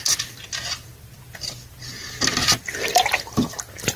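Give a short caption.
Water sloshing and dripping in a pot of hot scalding water as a slaughtered rooster is pushed under and moved about by hand to loosen its feathers for plucking. The splashes are irregular.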